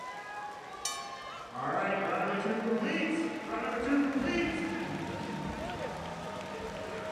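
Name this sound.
boxing bell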